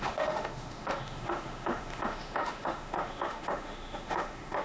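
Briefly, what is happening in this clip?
Knife chopping meat on a wooden cutting board.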